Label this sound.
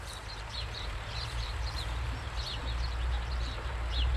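birds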